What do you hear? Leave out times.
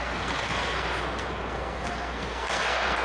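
Ice hockey play on a rink.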